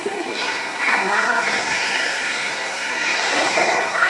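Several people's voices, including high-pitched children's voices.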